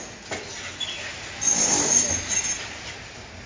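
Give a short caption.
Drum concrete mixer running and tipping wet concrete into a steel wheelbarrow, with a mechanical grinding hum and a high metallic hiss.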